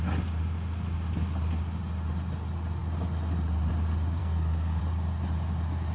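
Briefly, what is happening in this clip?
Heavy diesel engine of earthmoving machinery running steadily.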